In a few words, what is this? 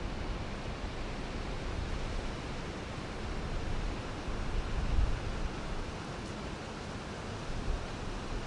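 wind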